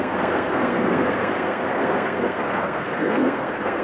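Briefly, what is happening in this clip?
2011 KTM 350 dirt bike's four-stroke single-cylinder engine under race load, revving up and down over and over as it is ridden hard over a dirt trail.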